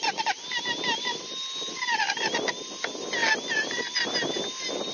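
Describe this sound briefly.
Angle grinder with a carving disc running and cutting into a wooden bowl blank: a steady motor whine that sags in pitch for a moment each time the disc bites into the wood, over a rough grinding rasp.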